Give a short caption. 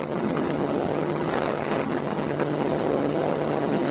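Engine idling steadily.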